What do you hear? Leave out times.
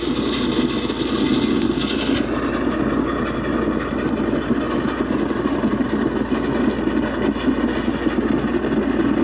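Steady running noise of a passenger train hauled by Chesapeake and Ohio J3a 4-8-4 steam locomotive No. 614, with no distinct exhaust beats.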